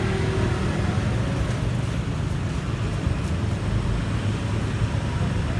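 Steady low engine rumble, running unchanged.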